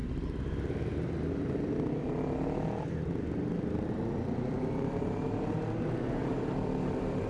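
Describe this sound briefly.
2015 Kawasaki Ninja ZX-10R's inline-four engine pulling away from a stop.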